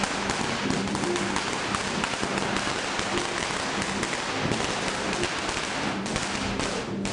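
Fireworks crackling: a dense, rapid run of small sharp pops that thins out to a few separate pops near the end.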